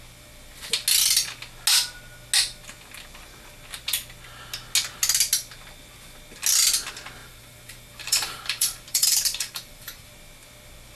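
Hand ratchet clicking in short bursts as it turns the motor mount bolts on a Ford 5.4 V8 block, with two sharper metal clicks about one and a half seconds in.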